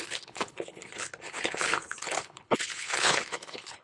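Hands crinkling and rustling the wrapping of a yarn advent calendar mini skein while unwrapping it. The crackling comes in irregular bursts, louder about two and three seconds in.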